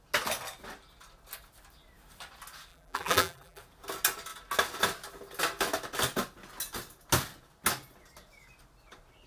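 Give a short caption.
Sheet-metal clanks and rattles from a steel desktop PC case being handled, with its side cover panel fitted back on.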